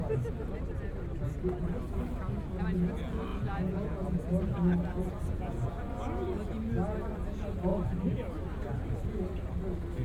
Deutz, Cologne, Germany - demonstration against right wing movement
some sounds from a demonstration against a recent weird right wing movement, which tried to gather in Cologne, unsuccessfully
(Sony PCM D50, OKM2)